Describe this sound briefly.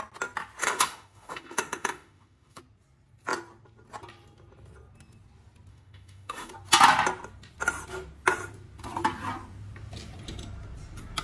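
Scissors cutting through a thin aluminium drink can, with the sheet metal crackling and crinkling in quick runs of sharp clicks, and a few knocks as the cans are handled.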